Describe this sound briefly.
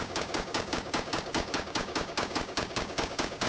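Gilboa Silver Shadow M4-style rifle firing: two loud single shots.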